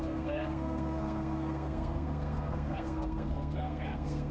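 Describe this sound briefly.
Hitachi excavator's diesel engine and hydraulic pump running steadily under working load, heard from the cab, as the bucket digs and lifts wet mud. A few clunks from the bucket and arm.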